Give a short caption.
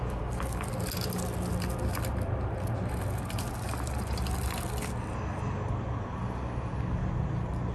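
Kittens moving about.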